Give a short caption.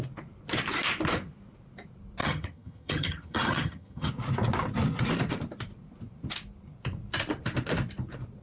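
Hard 3D-printed plastic chassis parts clicking and knocking against each other as they are handled and fitted together by hand, a run of irregular sharp clicks.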